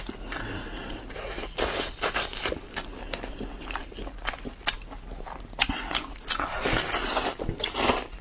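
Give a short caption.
Close-miked biting and chewing of a large spiced pork chop: irregular wet clicks and short bursts of mouth and meat noise, over a steady low hum.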